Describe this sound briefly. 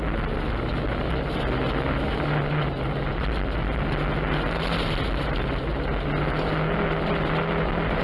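An Opel's engine under load, heard from inside the cabin while it drives through deep snow, with a steady rush of tyres and snow underneath.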